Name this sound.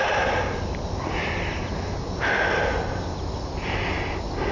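breathing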